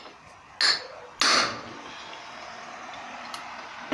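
Hammer blows on a car driveshaft, three sharp metallic strikes less than a second apart, the third the loudest with a brief ring, driving the heads of its tripod CV joint down into the cup housing.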